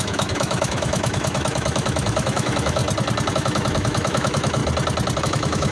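Small outrigger boat's engine running steadily, a fast even beat of firing strokes with no change in speed.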